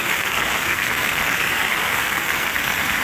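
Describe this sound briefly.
Heavy rain pouring down steadily: a dense, even hiss of a tropical downpour that does not let up.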